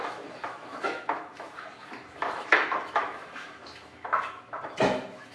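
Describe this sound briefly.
Irregular clinks and clatter of plates, bowls and glasses as people eat at a table, with eating sounds in between.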